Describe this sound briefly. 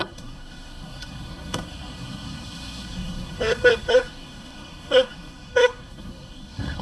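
Car horn honking in five short beeps: three quick ones.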